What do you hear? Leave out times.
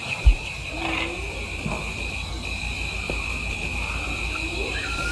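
Night bush ambience: insects trill steadily.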